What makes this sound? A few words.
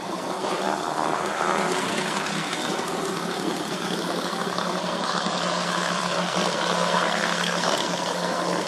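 airplane engine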